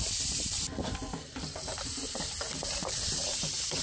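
Sliced white onions and garlic frying in oil in a black skillet, sizzling, with the scraping and clicking of a utensil stirring them in the pan. The sizzle is loud for about the first second, then drops to a softer crackle with scattered ticks.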